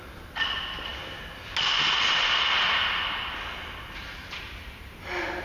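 Loaded barbell with black bumper plates dropped from overhead onto a rubber floor mat: a lighter metallic clank under half a second in, then a sharp slam about one and a half seconds in that rings and echoes through the large empty warehouse, fading over a couple of seconds.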